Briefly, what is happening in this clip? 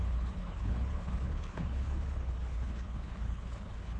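Motorcycle engine running steadily at low speed, with road noise and a few short sharp knocks.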